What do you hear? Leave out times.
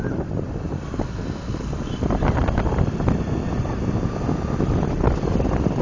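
Wind buffeting the microphone on a moving motorbike, a loud steady rush with the bike's motion and road noise underneath.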